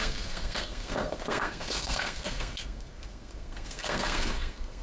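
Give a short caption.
Rusty steel bunker door being pulled open, with a run of irregular knocks, scrapes and crunches.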